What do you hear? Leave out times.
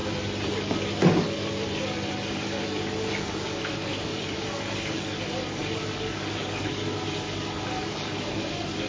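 A wooden spatula stirring red beans in a steel pressure cooker.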